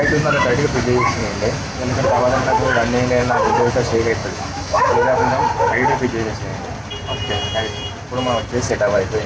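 A person talking (words not transcribed) over a steady low background hum. Near the end there is a brief steady high-pitched tone.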